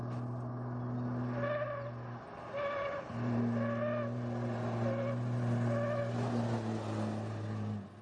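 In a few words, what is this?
truck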